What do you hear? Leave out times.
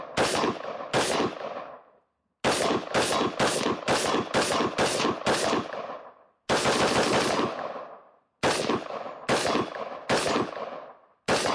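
Daniel Defense MK18 pistol, a short-barrelled 5.56 AR-style gun, firing semi-automatic: single shots and quick strings of shots, each with a short echo.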